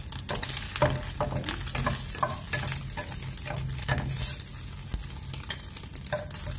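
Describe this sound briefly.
Wooden spatula stirring and tapping in a ceramic non-stick frying pan over a light sizzle of frying food.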